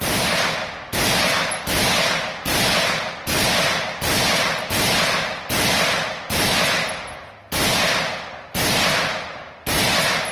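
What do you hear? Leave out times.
Colt Competition .223 rifle fired semi-automatically through a magazine.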